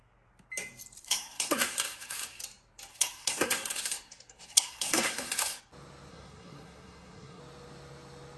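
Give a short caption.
Coins fed one after another into the coin slot of a coin-operated washer-dryer, a series of sharp metallic clicks and clunks.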